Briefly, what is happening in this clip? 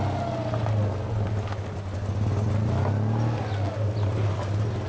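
A motor vehicle's engine running steadily at low speed.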